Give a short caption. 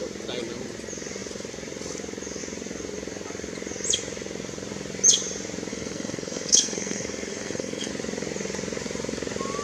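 Outdoor ambience: a steady low hum, like distant engine traffic, that slowly grows louder.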